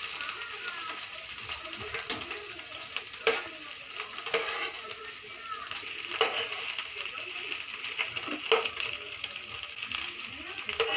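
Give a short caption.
Paneer cubes sizzling as they fry in hot oil in a kadai.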